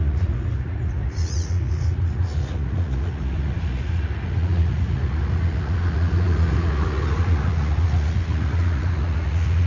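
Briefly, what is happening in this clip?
RC scale crawler climbing over a rock, with a steady low engine-like rumble throughout and a few light clicks and knocks.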